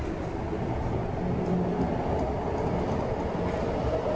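MTR Island Line M-Train (set A107-A154) moving along the platform, a steady rumble with a faint low hum.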